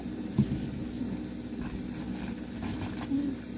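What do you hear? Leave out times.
Plastic-wrapped toiletries and bottles rustling and knocking as they are lifted out of a cardboard box.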